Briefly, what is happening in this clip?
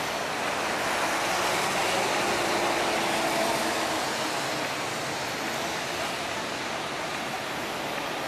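City street ambience.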